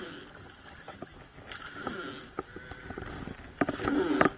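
Sharp wooden knocks and clacks from the river boat as the boatman works his pole, a few scattered at first, then several in quick succession near the end.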